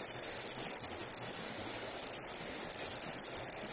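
A fishing reel being cranked to retrieve the lure: a fast whirring, clicking gear sound that stops and starts in short spurts.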